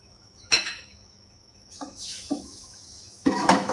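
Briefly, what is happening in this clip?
A metal ladle stirring rice and water in a metal karahi.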